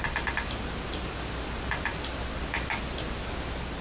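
Buttons on a handheld remote control clicking as they are pressed: a quick run of about six clicks at first, then single and paired clicks over the next few seconds.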